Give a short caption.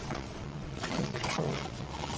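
Cardboard box and brown packing paper being handled and opened: scattered rustles and light knocks.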